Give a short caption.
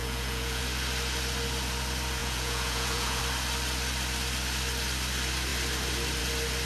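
Diesel engine and hydraulic drive of a trailer-mounted core drilling rig running steadily while a 300 mm core barrel drills into the asphalt road.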